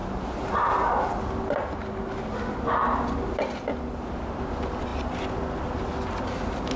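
Ignition coils being worked loose and pulled from the spark-plug wells of a Kia Ceed 1.4 GDI engine by hand. There are two short rubbery scrapes and a few sharp plastic clicks and knocks in the first half, and the second half is quieter.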